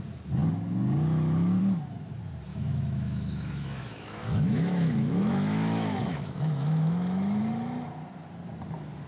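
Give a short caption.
Gumpert Apollo S's 4.2-litre twin-turbo V8 accelerating hard several times, loud, its pitch climbing and dropping back again and again as it shifts up through the gears.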